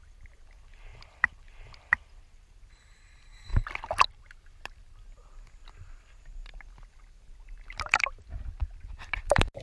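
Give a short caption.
Water sounds.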